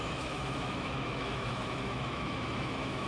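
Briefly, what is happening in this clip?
Washington Metro Kawasaki 7000-series subway train running along the platform, its electric propulsion giving a steady whine over a low hum and the rumble of the wheels on the rails.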